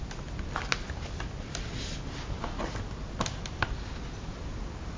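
Long fingernails tapping and scraping on the plastic case of an Acer Aspire 3 laptop as it is handled and its lid opened: faint, irregular light clicks.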